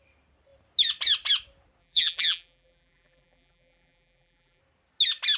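Indian ringneck parrot giving short, shrill squawking calls in three quick groups: three calls, then two, then after a pause three more near the end.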